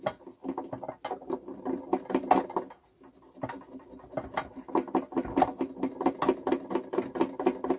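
Cotton swab wet with DeoxIT scrubbing inside a turntable tonearm's corroded aluminium headshell collar, working the corrosion loose. It makes rapid short rubbing strokes, several a second, that pause briefly about three seconds in.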